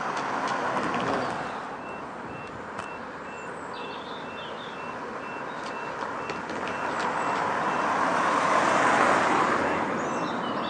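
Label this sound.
car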